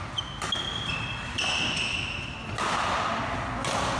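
Badminton rackets striking the shuttlecock in a fast rally, four sharp hits about a second apart, with high squeaks of court shoes on the floor mat between the hits.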